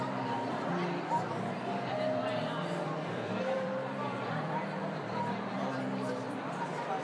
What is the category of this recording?
Soundscapes > Indoors